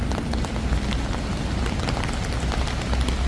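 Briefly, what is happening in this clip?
Steady rain falling, with many separate drops pattering, over a low rumble.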